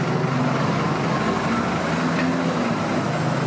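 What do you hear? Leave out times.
Articulated city buses, Irisbus Citélis 18 and Créalis Néo 18, running past with a steady engine drone.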